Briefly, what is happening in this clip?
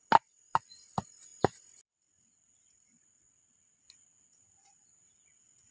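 Wooden pestle pounding in a mortar.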